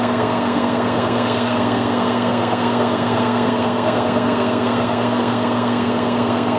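Soft-serve ice cream machine running with a steady electric hum, a low drone carrying several steady tones, as soft serve is dispensed into a cone.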